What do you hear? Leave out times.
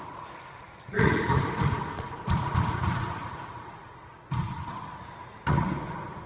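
A racquetball being hit and bouncing off the walls and floor of an enclosed court.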